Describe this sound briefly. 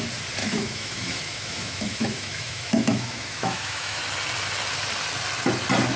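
A metal spatula scraping and knocking against a metal wok as sauce-coated fried chicken is stirred, over a steady sizzle of frying.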